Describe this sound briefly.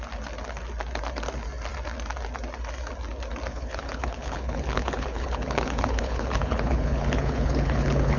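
ST44 diesel locomotive approaching from a distance while running light: a low engine drone and hum that grow steadily louder. Scattered light ticks run over it.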